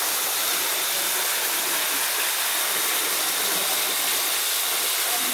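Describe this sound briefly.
Steady rushing hiss of a low-flow waterfall spilling down a rock face into a plunge pool.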